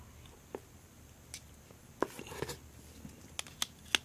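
Plastic flip phones handled by hand: a handful of faint clicks and taps, scattered through, as a phone is set down and a Motorola RAZR with its back cover off is picked up.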